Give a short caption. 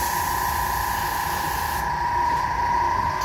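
Airbrush spraying paint against a freehand stencil shield: a steady hiss of air with a high, even whistle.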